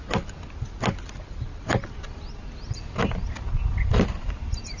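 Kitchen knife chopping through slices of firm green produce onto a wooden cutting board: about five sharp knocks, roughly one a second, the third the loudest.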